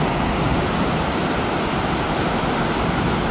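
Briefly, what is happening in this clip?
Steady rushing of flowing river water, an even, unbroken noise.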